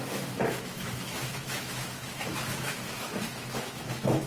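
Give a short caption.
Red plastic gift bags rustling and cardboard boxes being handled while items are packed.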